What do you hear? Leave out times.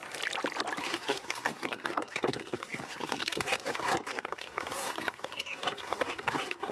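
A flock of ducklings peeping constantly all together, many overlapping calls, with paddling and splashing in shallow water.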